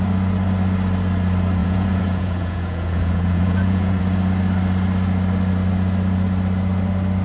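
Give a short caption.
Heavy diesel engine of earthmoving equipment running steadily with a deep, even hum.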